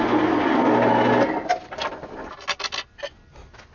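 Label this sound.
drill press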